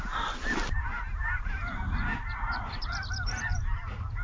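Many snow geese calling at once: a dense, continuous chatter of short, high honks overlapping several times a second.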